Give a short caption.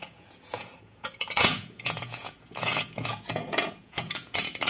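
A black 3D-printed plastic part being pried off a metal printer build plate: sharp cracks and clicks as it breaks free.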